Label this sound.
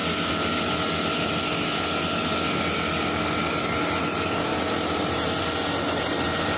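sanding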